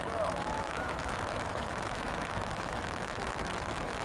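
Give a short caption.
Steady rainfall, with many separate drops ticking close to the microphone.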